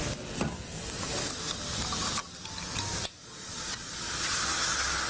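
Curry sizzling in a hot kadai as masala paste and water hit the pan, with a stronger hiss in the last couple of seconds as water is poured in.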